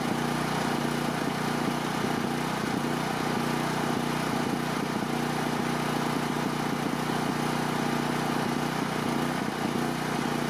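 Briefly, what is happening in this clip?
Gasoline portable generator (GP-9500EB, 9500 W surge / 7500 W rated, electric start) running at a steady, constant engine speed.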